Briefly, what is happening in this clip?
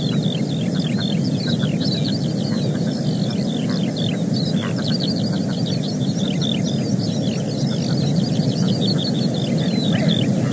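Small birds singing in a dense run of quick, high chirps and trills over a steady low background rumble.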